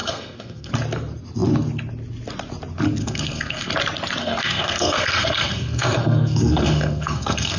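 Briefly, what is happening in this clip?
A hand in a disposable glove handling and laying out raw meat on a plate.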